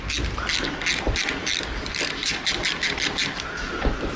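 Socket on a long extension turning the screw of a worm-drive hose clamp on a turbo diesel's intercooler hose to loosen it: a run of quick metallic clicks, about four or five a second.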